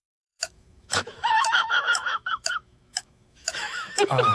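Pendulum wall clock shaped like a cat, with a swinging tail, ticking about twice a second in sharp, even clicks. A wavering, higher-pitched sound comes and goes between the ticks.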